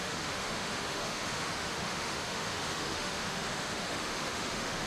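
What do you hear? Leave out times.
Mountain stream rushing steadily over small cascades and boulders, running high with rain and snowmelt.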